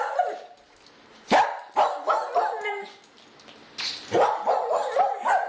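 A dog barking: several sharp barks and yips, the loudest about one and a half seconds in and again just past four seconds.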